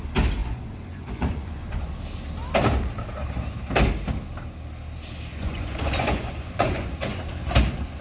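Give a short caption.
Recycling truck with a Curotto-Can automated arm.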